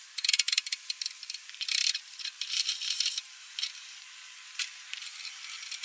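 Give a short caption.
Thin, high metallic clicking and rattling in quick irregular runs, from a hand tool working a bolt and threaded rod on the steel plow frame.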